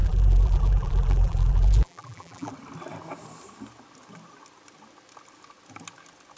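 A steady low underwater hum with several held tones, cut off abruptly about two seconds in; after it, faint bubbling and small clicks.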